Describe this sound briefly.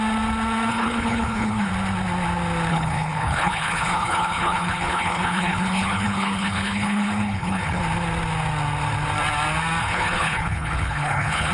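Onboard sound of a TKM Extreme kart's 100cc two-stroke engine.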